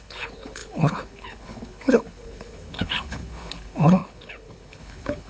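About four short vocal sounds, several falling in pitch, with a few light clicks between them.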